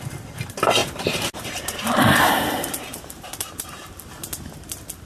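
Scattered light clicks and scrapes of cooking at an open wood fire, with one louder breathy sound lasting about a second, starting about one and a half seconds in.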